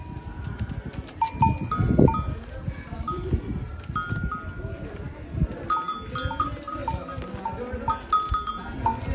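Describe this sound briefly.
Small bells on camels clinking intermittently, in short ringing strikes that sometimes come in quick pairs, over the rustle of a camel browsing on tree branches.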